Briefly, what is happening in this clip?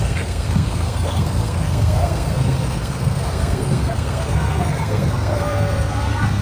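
Scattered voices and chatter of a crowd, none of it close or clear, over a steady low rumble of wind on the microphone.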